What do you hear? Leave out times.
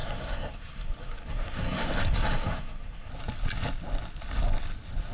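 Handling noise of a spinning rod and reel on a plastic kayak while a hooked fish is fought: a few scattered knocks and clicks.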